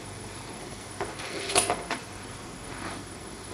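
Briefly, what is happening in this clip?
Light clicks and taps of a small circuit board being handled on a cutting mat while it is soldered.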